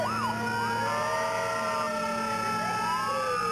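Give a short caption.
Several fire truck sirens sounding at once, overlapping wails rising and falling in pitch.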